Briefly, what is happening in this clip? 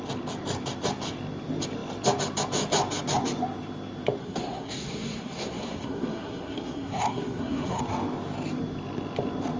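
A child scribbling with a coloured pencil on paper.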